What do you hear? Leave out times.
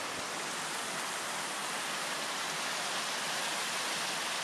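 Fast, swollen river water rushing and churning over rocks as white water: a loud, steady rush whose brighter, hissing part drops away and returns abruptly a few times.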